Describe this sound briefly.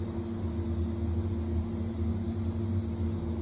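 Compressed-air spray gun hissing as it sprays finish, over a steady low hum.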